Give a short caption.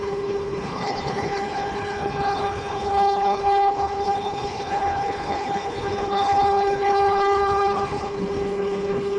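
CNC router spindle milling a pocket in a wooden board.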